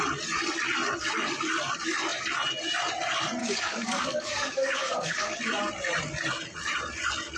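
Milk squirting into a steel pail as a buffalo's rear teats are hand-milked, a steady rhythm of short hissing squirts.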